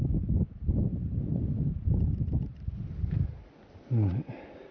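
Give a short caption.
Wind rumbling on a GoPro Media Mod microphone fitted with a furry windscreen, with irregular low thumps of footsteps and handling as the camera is moved about.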